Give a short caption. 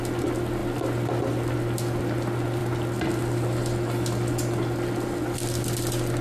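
Eating sounds.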